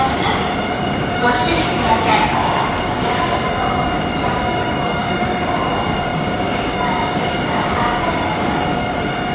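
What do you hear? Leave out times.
Tohoku Shinkansen E5 series Hayabusa coupled to an E6 series Komachi passing straight through the station at very high speed.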